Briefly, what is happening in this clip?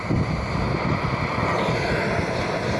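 Gas cutting torch flame blowing steadily against a steel plate while it melts broken black glass into a bead, with scattered crackles.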